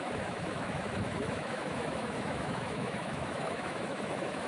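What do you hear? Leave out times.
Floodwater rushing across a submerged highway: a steady, unbroken noise of fast-flowing water.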